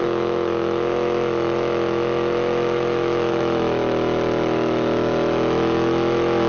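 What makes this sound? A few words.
tractor engine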